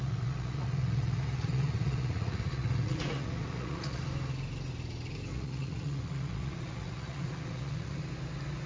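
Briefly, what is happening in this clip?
A motor running with a steady low hum.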